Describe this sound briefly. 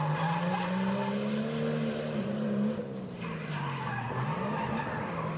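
Drift car's engine revving up and down over and over as it slides sideways, with the rear tyres spinning and skidding on the tarmac.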